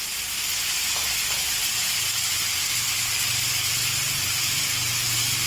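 Skin-on chicken pieces sizzling steadily as they sear in a cast-iron skillet, with a low steady hum underneath.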